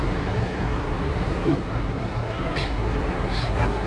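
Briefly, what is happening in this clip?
Steady city street traffic: motorbikes and cars passing.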